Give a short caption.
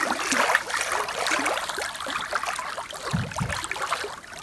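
Small lake waves lapping and splashing, a faint, irregular patter of water.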